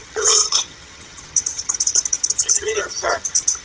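Short, wordless voice sounds from people on an internet voice call, with a run of quick clicks in the middle.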